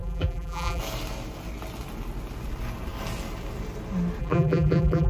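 Wooden spoon stirring cooked rice in a stainless steel pot, with faint scraping, then about five quick, sharp knocks of the spoon against the pot a little after four and a half seconds in.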